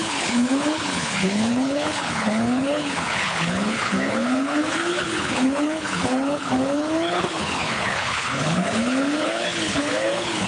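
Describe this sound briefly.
BMW E36 3 Series doing donuts on wet tarmac.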